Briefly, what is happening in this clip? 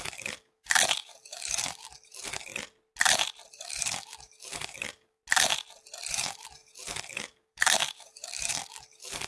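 Potato chips being bitten and chewed.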